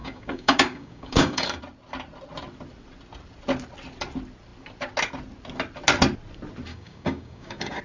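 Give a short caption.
Small metal handling sounds from a rusty pressed-steel toy dump truck being taken apart: irregular clicks, clinks and scrapes as pliers work the rusted wheels and axles, with a few sharp metallic knocks.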